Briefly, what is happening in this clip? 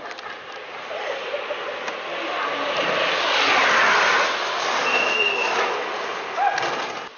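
Engineless gravity racing karts rolling fast downhill on tarmac. Two passes of tyre and wheel noise swell and fade.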